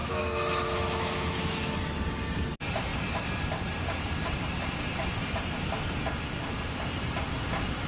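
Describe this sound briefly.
Union Pacific 844, a 4-8-4 Northern steam locomotive, running at speed.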